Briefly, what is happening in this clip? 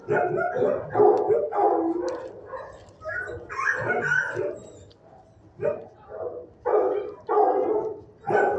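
Shelter dogs barking over and over, in short bursts with brief gaps, with some yipping.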